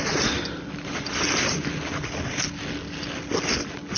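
Paper towel rubbing and crinkling as it wipes spilled baking powder off a toy submarine. An irregular scraping sound with a couple of sharp clicks in the last second and a half.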